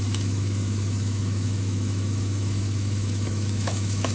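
Ground spice paste of shallot, garlic and galangal sizzling as it fries in oil in an enamelled pot, cooked until fragrant. A steady low hum runs underneath, and two light ticks come near the end.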